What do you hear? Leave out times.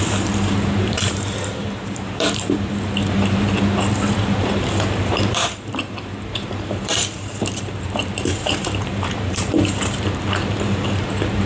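Metal spoon clinking and scraping against a ceramic dish at intervals, with chewing of a soft, sauced starch snack in between. A steady low hum runs underneath.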